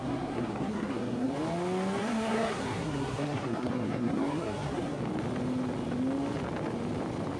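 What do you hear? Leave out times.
Mini jet boat's engine running at a steady speed under a loud rushing noise.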